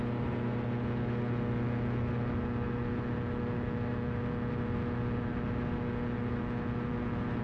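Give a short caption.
Ultralight aircraft engine and propeller running steadily in cruise flight: a constant drone that holds one pitch, with a rushing noise of air over it.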